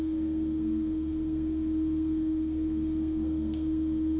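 A steady, unbroken low tone with a fainter hum beneath it, and a faint tick about three and a half seconds in.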